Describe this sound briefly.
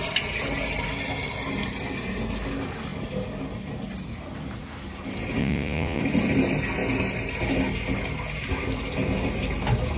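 A diesel engine running steadily.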